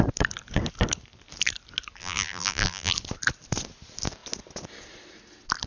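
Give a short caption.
Wet mouth sounds for ASMR 'ear eating', made right against a wired earbud microphone: irregular lip smacks and tongue clicks.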